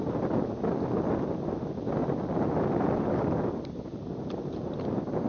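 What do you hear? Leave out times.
Wind buffeting the microphone.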